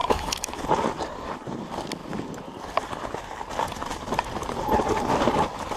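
Mountain bike ridden along a rough, snowy forest trail: steady tyre noise through snow and over roots, with frequent sharp knocks and rattles from the bike as it bounces.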